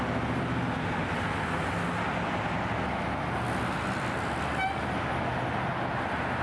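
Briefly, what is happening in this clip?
A fire truck's engine running in street traffic.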